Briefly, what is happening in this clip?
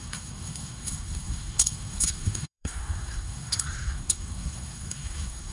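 Scattered small sharp clicks and ticks over a steady low rumble.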